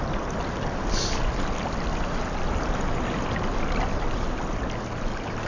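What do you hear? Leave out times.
Calm lagoon water lapping at a sandy shore, a steady watery hiss.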